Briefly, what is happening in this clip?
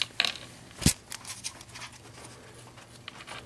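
Small metallic clicks and scrapes of hands working a small metal oil-line fitting loose from a chainsaw engine.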